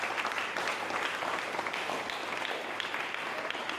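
A congregation applauding: many hands clapping at once, steady throughout.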